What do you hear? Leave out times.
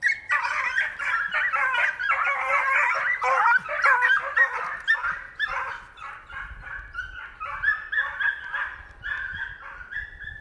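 A young beagle pack giving tongue.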